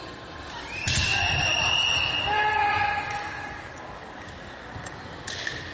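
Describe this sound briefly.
Kendo bout: bamboo shinai clacking and striking, with the fighters' kiai shouts.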